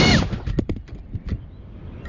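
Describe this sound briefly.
FPV racing quadcopter's brushless motors.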